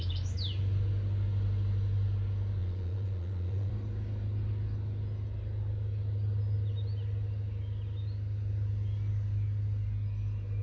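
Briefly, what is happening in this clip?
Diesel regional train's engine running with a steady low hum as the train moves along the track.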